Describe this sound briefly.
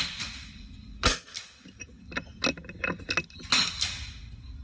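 .22LR rimfire rifle shots: about half a dozen sharp, irregularly spaced reports, some with a short ringing echo, and smaller cracks and clicks between them.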